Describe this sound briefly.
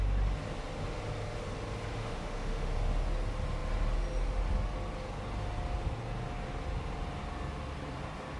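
Steady low rumble with an even hiss and no distinct knocks or clicks.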